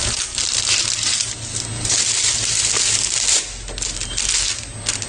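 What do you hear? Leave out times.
PVC shrink film crinkling and rustling as it is handled, coming and going unevenly with sharp crackles, over a low steady hum.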